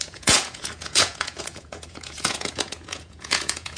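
Crinkling and crackling of a translucent sticker-pack sleeve as it is opened and the sticker sheets are slid out, with the sharpest crackles about half a second in and again a little after one second.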